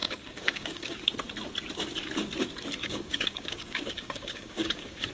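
Iberian pigs eating supplemental feed at a metal feeder trough: a rapid, irregular crunching and clicking of chewing.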